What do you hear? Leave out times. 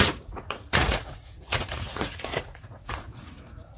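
Paper being handled.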